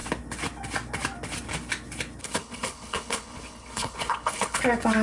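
A tarot deck being shuffled by hand: a quick, irregular run of card clicks and snaps, starting about half a second in.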